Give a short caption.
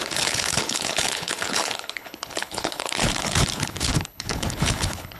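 A cardboard cereal box being opened.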